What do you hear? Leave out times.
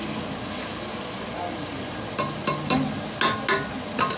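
Metal skimmer ladle stirring a simmering tomato broth in an aluminium pot, scraping and clinking against the pot's side, over a steady sizzle from the pot.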